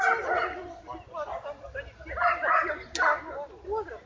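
A dog barking among people talking in the background, with one sharp crack a little after three seconds in.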